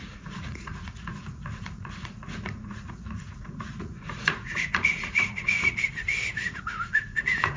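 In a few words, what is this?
whistling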